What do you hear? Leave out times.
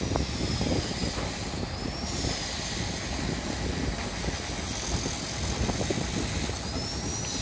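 Wind buffeting the microphone: a loud, uneven low rumble that swells and eases, with a faint high tone gliding up and back down several times.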